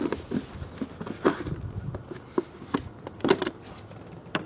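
Plastic relay and fuse box cover being unclipped and lifted off: a few sharp plastic clicks and knocks, the loudest at the start, about one and a half seconds in, about three and a half seconds in and near the end, with lighter ticks of handling between.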